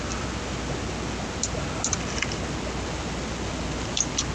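Computer mouse and keyboard clicks: a few sharp clicks about one and a half seconds in, then a quicker run of keystrokes near the end, over a steady low background noise.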